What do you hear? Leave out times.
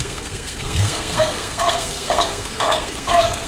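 Sea lion pup calling.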